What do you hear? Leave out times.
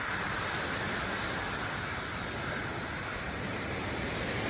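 Ocean surf washing on the shore.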